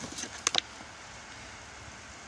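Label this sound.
handling noise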